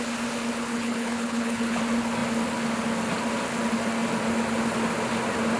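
Small narrow-gauge diesel locomotive hauling a train of passenger coaches, its engine running with a steady hum under a hiss and slowly growing louder as it approaches.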